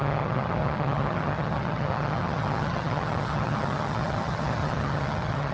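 Steady road-traffic noise, an even rumble and hiss with no bird calls standing out.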